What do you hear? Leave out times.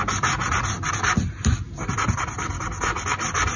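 Paper tortillon rubbing over pencil shading on a paper tile: faint, scratchy rubbing in strokes, with brief breaks between them.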